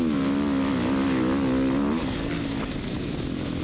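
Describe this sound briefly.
GasGas MC 450F dirt bike's single-cylinder four-stroke engine, ridden hard at race pace, revving up and down constantly as the throttle opens and closes and the gears change.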